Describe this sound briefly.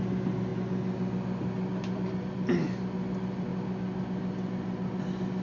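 Microwave oven running: a steady low hum.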